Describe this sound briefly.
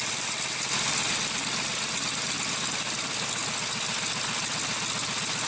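Jacobs R-755-9 seven-cylinder radial aircraft engine running steadily on its first start, turning a wooden test club propeller.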